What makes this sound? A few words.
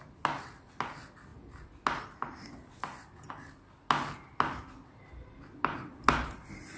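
crayon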